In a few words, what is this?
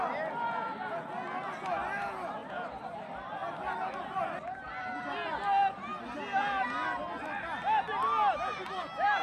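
crowd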